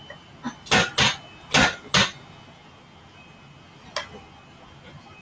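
Red home gymnastics bar knocking and clicking in its frame as a girl swings around it: about five sharp knocks in quick succession, then one fainter knock a couple of seconds later.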